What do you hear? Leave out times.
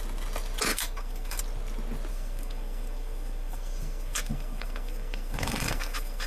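Scattered light clicks and short rustles of small Christmas ornaments and tinsel being handled and hung on a small artificial tree.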